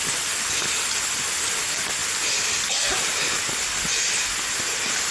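Footsteps on dry leaf litter of a forest path, about one a second, over a steady high hiss. A sharper, louder sound about two and a half seconds in.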